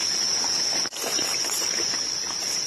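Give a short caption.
Steady high-pitched drone of forest insects, quiet overall, with faint ticks and scrapes of a knife digging in soil and leaf litter.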